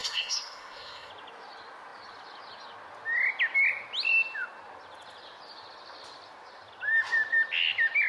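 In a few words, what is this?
songbird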